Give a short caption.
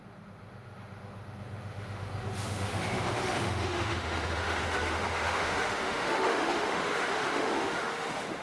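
An Amtrak passenger train passing through the station at speed.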